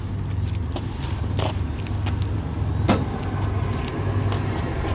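Steady low vehicle rumble, with a few light clicks and knocks through it.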